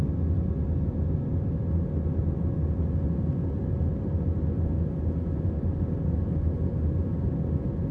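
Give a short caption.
Airbus A321 cabin noise.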